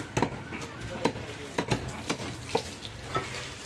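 Butcher's cleaver chopping mutton on a wooden log chopping block: a string of sharp chops, roughly two a second, over a steady background hiss.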